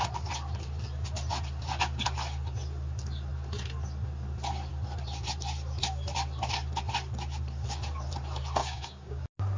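Metal spoon scraping and scooping watermelon flesh from a halved rind: a run of short, crisp scrapes over a steady low hum. The sound drops out for a moment near the end, and the hum changes after it.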